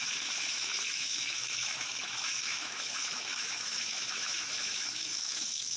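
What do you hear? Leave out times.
Jet of water from a garden hose splashing onto the water surface and a manatee's snout: a steady hissing splash.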